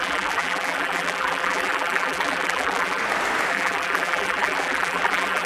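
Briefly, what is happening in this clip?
Large audience applauding steadily in a reverberant cathedral, a dense unbroken clapping.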